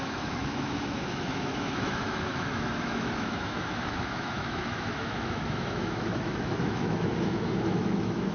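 Heavy truck's diesel engine running steadily at low speed as the tractor unit pulls a loaded low-loader trailer slowly past, growing slightly louder near the end.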